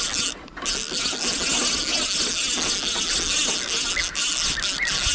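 Spinning reel buzzing steadily under the pull of a hooked giant trevally as the line is fought and reeled in, with a few brief breaks.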